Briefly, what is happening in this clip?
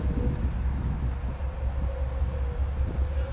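Amtrak diesel-electric locomotives, a GE P42DC and a Siemens ALC-42, pulling a passenger train away under power: a steady low rumble with a faint held tone over it.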